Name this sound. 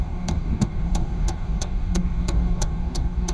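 ticking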